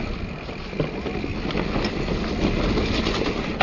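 Mountain bike descending a wet dirt trail: tyres rolling over dirt and the bike rattling, with wind on the microphone and a sharp knock near the end.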